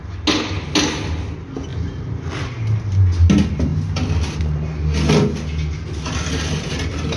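Bricks being handled and laid on a mortar bed: a few sharp knocks and clacks as bricks are set down and tapped into place, over a low steady hum.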